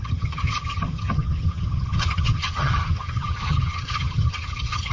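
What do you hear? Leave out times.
Sea water slapping and sloshing against the hull and outriggers of a small boat, in irregular splashes.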